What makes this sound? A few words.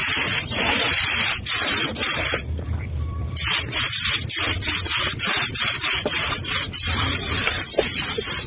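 spray gun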